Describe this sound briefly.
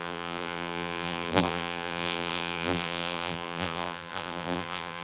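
Xiaomi Robot Vacuum S10 running across a wooden parquet floor: a steady motor and brush hum with scattered sharp clicks and knocks.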